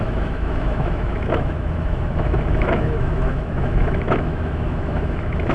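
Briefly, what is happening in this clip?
Steady car cabin and tyre noise while driving on a wet road, with the windscreen wipers sweeping.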